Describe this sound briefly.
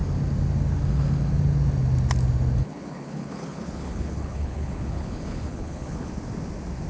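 Wind buffeting an outdoor camera microphone, a low rumble that surges in gusts and cuts in and out abruptly.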